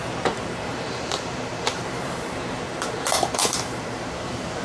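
Light clicks and knocks of plastic kitchen containers being handled, a few spaced about a second apart, then a quick cluster of louder clacks a little past halfway.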